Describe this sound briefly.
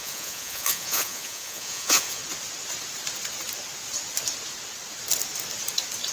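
Bamboo trap being handled.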